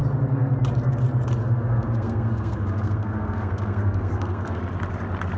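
A formation of piston-engine propeller aircraft flying overhead, their engines droning together. The pitch slowly falls as they pass and move away.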